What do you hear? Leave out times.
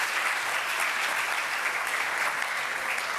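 Audience applauding, steady and sustained.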